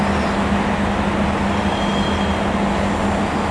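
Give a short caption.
An RFI diagnostic train led by an E402B electric locomotive rolls slowly through a station yard, giving a steady rumble with a constant low hum.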